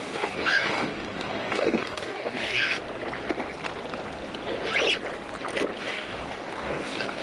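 A spinning reel being cranked to bring in a hooked barramundi, under a steady rush of wind and water noise, with short splashy bursts as the fish fights at the surface near the end.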